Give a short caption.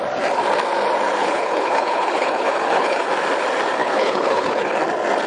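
Skateboard wheels rolling fast down an asphalt hill.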